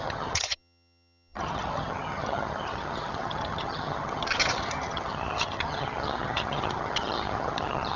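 Outdoor background ambience: a steady hiss with a few faint chirps and sharp clicks. The sound drops to dead silence for under a second near the start.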